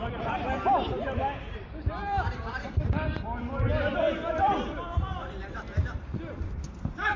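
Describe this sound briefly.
A five-a-side football being kicked on an artificial pitch: a string of short, sharp ball thuds at irregular intervals, with players calling and shouting to each other between them.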